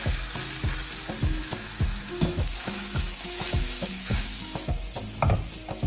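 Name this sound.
frying pan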